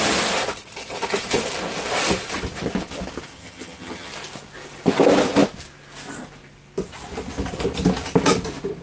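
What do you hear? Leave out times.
A cordless stick vacuum being unpacked by hand: cardboard box flaps and moulded pulp packaging handled, with rustling of plastic wrapping and scattered knocks, a few of them sharper thuds.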